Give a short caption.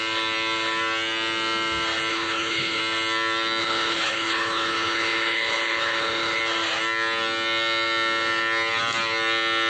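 Electric hair trimmer running steadily with a buzzing hum as it is drawn through hair, its tone wavering slightly as the blades meet the hair.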